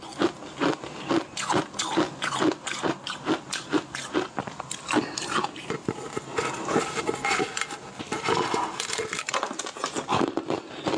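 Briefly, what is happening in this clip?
Close-miked eating of a blue fish-shaped jelly sweet.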